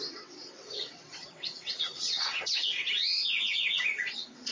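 Small songbirds chirping, quiet at first, then near the middle an arched whistled note followed by a quick run of evenly repeated high notes.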